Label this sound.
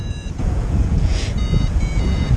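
variometer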